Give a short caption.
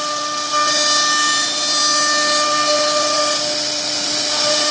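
CNC router spindle running at speed while its bit carves a relief pattern into a wooden board: a loud, steady whine over the hiss of the cutter chipping wood.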